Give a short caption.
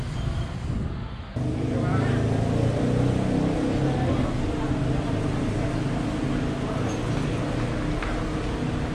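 City street ambience: traffic noise from passing cars.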